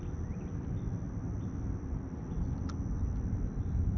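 Insects keep up a steady high-pitched drone over a low rumble, with one sharp click about three seconds in.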